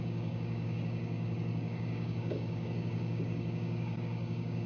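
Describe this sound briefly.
Steady low drone of an engine running nearby.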